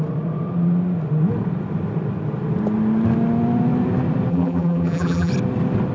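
Four-wheel drive's engine running on the road, heard from inside the cab, its pitch rising slowly as the vehicle gathers speed. A short burst of hiss comes about five seconds in.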